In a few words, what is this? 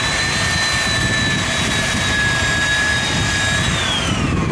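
power tool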